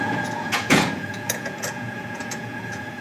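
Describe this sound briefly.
Light clicks and knocks of stainless-steel pump parts being handled and fitted together as the front cover is set onto the pump housing.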